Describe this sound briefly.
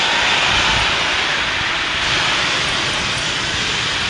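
Steam locomotive hauling a heavy passenger train slowly up a steep grade: a steady, loud hiss of steam.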